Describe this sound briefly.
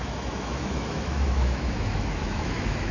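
Street traffic.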